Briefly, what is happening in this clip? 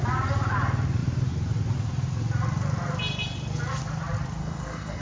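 People talking over a steady low motor-vehicle engine rumble.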